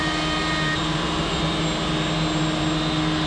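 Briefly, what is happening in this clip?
CNC router running steadily.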